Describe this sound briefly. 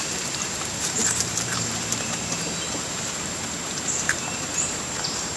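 Domestic meat rabbits chewing fresh foraged leaves and grass: a steady stream of small quick crunches.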